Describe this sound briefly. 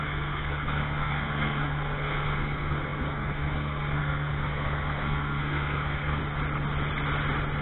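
A motorboat under way: its engine drones steadily at a constant pitch under a steady rush of wind and water.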